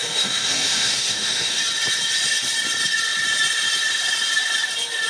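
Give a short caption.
Band saw running and cutting through a thick block of softwood.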